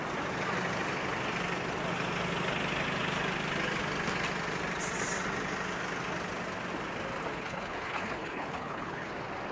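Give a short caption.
Steady city road traffic.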